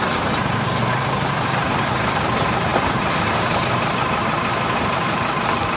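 Truck engine running steadily as the truck drives along a rough lane, heard from the back of the truck, with a constant low hum and road noise.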